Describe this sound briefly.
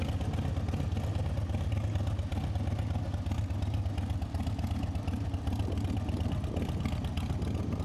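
2005 Harley-Davidson Dyna Wide Glide's Twin Cam 88 V-twin idling steadily through Screamin' Eagle II exhaust pipes.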